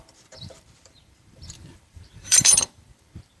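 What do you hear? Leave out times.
Ratchet wrench clicking on engine fasteners, in short bursts of sharp clicks with faint metal tool ticks between them.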